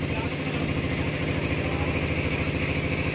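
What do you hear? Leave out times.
Heavy engine running steadily.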